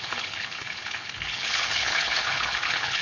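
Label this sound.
frying oil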